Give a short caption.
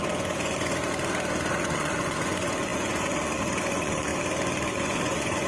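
Small river boat's engine running steadily under way, holding an even pitch throughout.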